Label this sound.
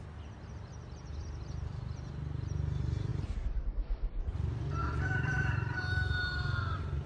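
rooster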